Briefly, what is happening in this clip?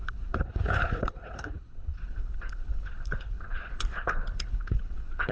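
Wind rumbling on the microphone high up the mast, with scattered knocks and clicks from the spinnaker halyard and its block being handled against the mast.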